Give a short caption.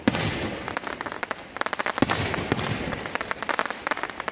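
Aerial firework shells bursting one after another.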